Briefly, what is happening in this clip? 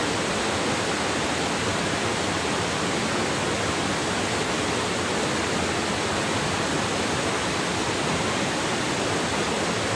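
Steady rush of a river flowing over rocks and around boulders.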